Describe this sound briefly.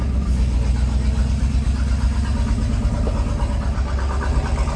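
Chevrolet pickup's engine running with a steady, deep rumble as the truck drives over a rocky trail.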